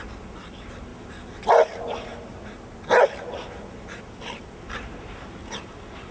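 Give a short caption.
A large dog barking in pairs.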